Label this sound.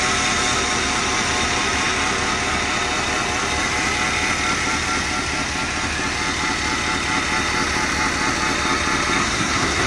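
truck engine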